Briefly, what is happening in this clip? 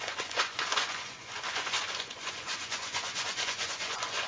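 Hands rustling and crinkling paper and plastic packing materials, in irregular spells that come and go with short pauses between.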